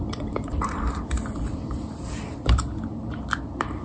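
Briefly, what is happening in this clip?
Plastic vampire fangs clicking in the mouth and tapped with a long fake fingernail.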